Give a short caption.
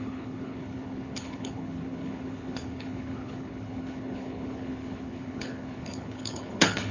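Scattered small clicks, taps and knocks as a plastic three-pin mains plug, its screws and a screwdriver are handled on a wooden bench.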